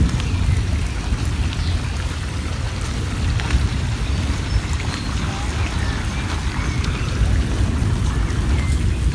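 Steady patter of rain and running storm water over a flooded garden, with a low, gusty rumble of wind on the microphone.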